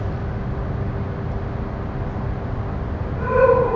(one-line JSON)
{"title": "Șoseaua Nicolae Titulescu, București, Romania - Quiet night during lockdown", "date": "2020-05-01 22:00:00", "description": "Quiet night time, in a usually very crowded intersection. Dogs barking and an ambulance passing by.", "latitude": "44.45", "longitude": "26.08", "altitude": "89", "timezone": "Europe/Bucharest"}